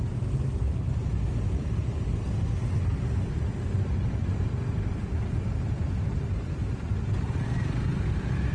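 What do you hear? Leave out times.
Small cruiser motorcycles running at low speed some distance away, heard over a steady low rumble.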